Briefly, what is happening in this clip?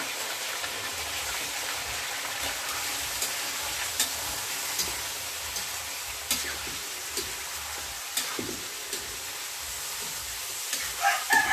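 Pork pieces sizzling as they fry in a wok over a wood fire, with scattered clicks and scrapes of a metal spatula against the pan.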